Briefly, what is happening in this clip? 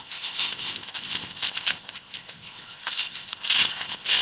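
Card-backed plastic blister pack of correction tape being peeled and torn open by hand: crinkling plastic, tearing card and scattered sharp clicks.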